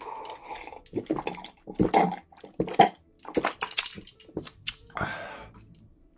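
A person gulping a drink down in quick swallows straight from a glass bottle, close to the microphones, with wet clicks in the throat and mouth, then a breathy exhale about five and a half seconds in. This is drinking to cool the mouth after food that is too spicy.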